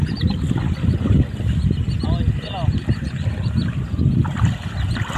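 Water sloshing and swirling around the legs of men wading through shallow water while they drag a fine-mesh seine net, with a rough low rumble of wind on the microphone and a few short calls from the men.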